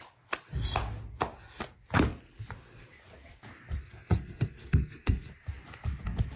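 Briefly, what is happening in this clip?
Kitchen handling sounds: sharp clicks and taps as eggs are cracked and worked with a fork in a glass bowl.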